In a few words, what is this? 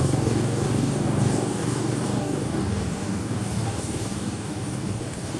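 engine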